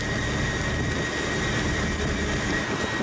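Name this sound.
naval gun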